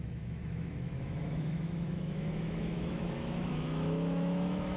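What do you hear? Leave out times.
Car engine accelerating hard under wind and road noise.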